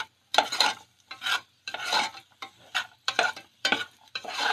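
Metal spoon stirring cashews and raisins as they fry in ghee in a steel pan: repeated scraping strokes, about two a second, over the sizzle of the hot ghee.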